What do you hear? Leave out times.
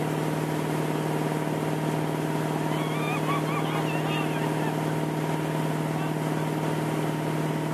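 Towing motorboat's engine running steadily at a constant pitch, with a steady rush of wake water beneath it.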